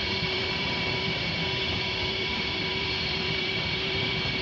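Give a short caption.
Deutsche Bahn Intercity train rolling past close by: a steady rush of wheels on rails with a steady whine of several high tones over it.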